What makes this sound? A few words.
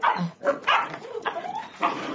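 dog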